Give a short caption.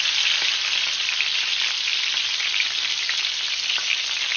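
Marinated chicken pieces frying in hot oil in a kadhai: a steady sizzling hiss full of small crackles. The ladle turns the pieces now and then. The chicken is being part-fried, to about 60%.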